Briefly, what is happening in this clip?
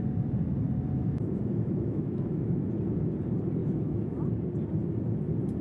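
Steady engine and airflow noise of a Boeing 787 airliner's Rolls-Royce Trent 1000 jet engines, heard from inside the cabin in flight.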